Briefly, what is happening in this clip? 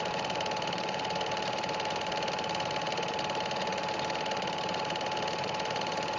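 A small machine running steadily with a fast, even clatter and a steady high whine over it.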